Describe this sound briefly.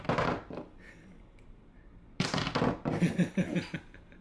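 A man and a small child laughing in short bursts, mixed with a few light knocks of a toy figure on a cardboard play set.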